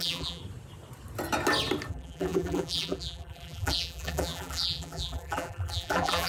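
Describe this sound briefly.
Chickens clucking.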